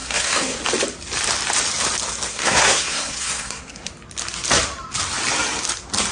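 Plastic packaging crinkling as a diamond painting kit in a clear plastic sleeve is pulled out of a poly bubble mailer and handled, with a single sharp tap about four and a half seconds in.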